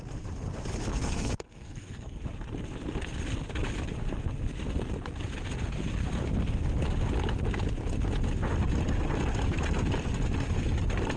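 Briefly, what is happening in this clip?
Mountain bike descending a dirt and leaf-littered trail at speed: tyres rolling over the ground with frequent clicks and knocks of the bike rattling over roots and stones, and wind rumble on the camera microphone.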